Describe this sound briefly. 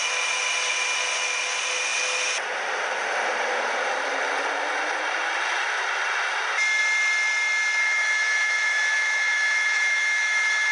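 Su-35S fighter's twin turbofan engines running on the ground: a loud rush with high steady whining tones.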